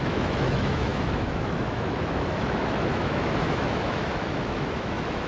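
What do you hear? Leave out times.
Boeing 777-300 airliner's jet engines giving a steady rushing roar as it rolls out along the runway after landing.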